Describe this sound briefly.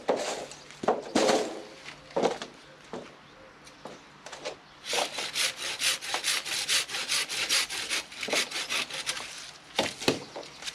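Hand saw cutting conifer branches: runs of quick back-and-forth rasping strokes through the wood, broken by pauses.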